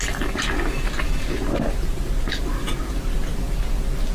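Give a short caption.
Close-miked eating of spicy instant noodles: wet slurping and chewing, with wooden chopsticks repeatedly clicking and scraping against the ceramic plate.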